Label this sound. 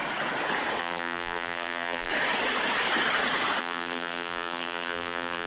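stream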